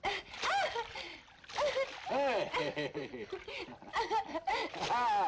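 Human voices making high, gliding vocal sounds in short repeated bursts, with no words made out.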